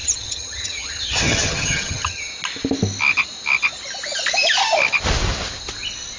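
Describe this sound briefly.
Paper crinkling and rustling as it is handled and crumpled.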